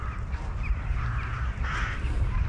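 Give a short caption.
Crows cawing repeatedly throughout, over a steady low rumble.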